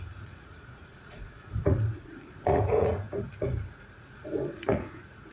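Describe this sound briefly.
Metal spoon clicking and scraping against a nonstick pan as chicken pieces and gravy are scooped out, in irregular sharp clicks and short scrapes.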